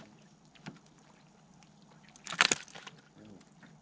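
Handling noise from a caught bass being held and unhooked: a short crackling, rattling burst about two and a half seconds in, with a few small clicks around it.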